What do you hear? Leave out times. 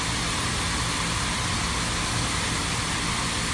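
Steady, even hiss with a faint low hum underneath and no distinct events: room tone and recording noise.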